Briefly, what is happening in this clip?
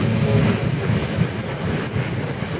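A full field of motocross bikes running together at the starting gate, a dense low rumble of many engines that swells and eases without stopping.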